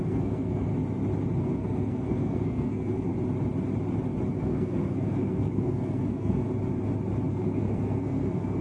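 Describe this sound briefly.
Cabin noise of a high-wing turboprop airliner on its approach to land: the propellers and engines make a loud, unbroken drone with a constant low hum underneath.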